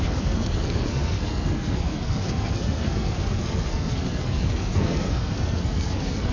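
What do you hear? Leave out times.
Steady rain falling.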